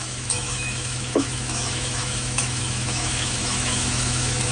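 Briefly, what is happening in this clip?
Chopped onions and tomatoes sizzling in hot oil in a kadai while a metal spatula stirs them, with sharp clinks and scrapes of the spatula on the pan.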